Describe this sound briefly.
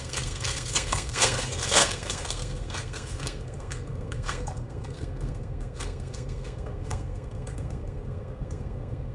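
A foil trading-card pack being torn open and its wrapper crinkled.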